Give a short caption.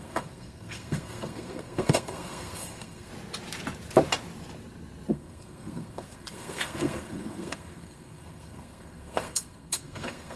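Handling sounds at a reloading press: scattered clicks, taps and rustles at irregular intervals as a primed, powder-charged cartridge case is pressed into paraffin wax to seal its mouth.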